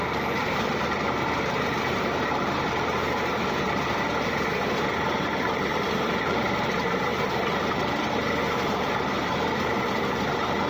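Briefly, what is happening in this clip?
Small borewell drilling rig running steadily as its drill rod bores into the ground, a continuous machine noise with no pauses.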